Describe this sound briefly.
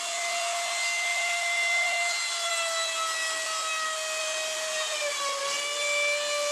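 Electric trim router switched on and spinning up to a steady high whine, cutting a plywood piece. Its pitch dips briefly a few times as the bit takes load.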